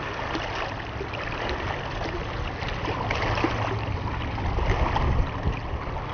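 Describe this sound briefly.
Small waves lapping and splashing against a rocky shoreline, with wind rumbling on the microphone.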